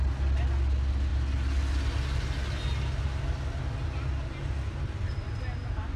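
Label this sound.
road traffic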